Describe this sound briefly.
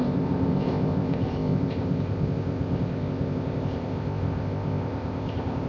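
MAN A22 Euro 5 city bus driving, heard from inside the passenger cabin: a steady drone of its diesel engine and road noise, with a steady whine and scattered light rattles from the interior fittings.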